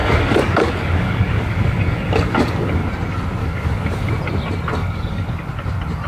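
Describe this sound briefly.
15-inch gauge miniature steam train's coaches clattering past, their wheels clicking rapidly over the rail joints, the sound fading as the train runs away into the distance.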